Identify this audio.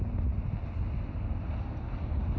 Soundscapes > Urban
An electric bus passing the recorder in a roundabout. The sound of the bus tires can be heard in the recording. Recorded on a Samsung Galaxy A54 5G. The recording was made during a windy and rainy afternoon in Tampere.